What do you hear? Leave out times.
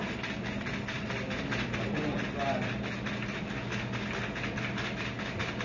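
Hand-cranked cocktail shaker machine: a large flywheel turned by hand drives metal shaker tins back and forth in a steady, rapid mechanical clatter, with a steady hum and faint voices underneath.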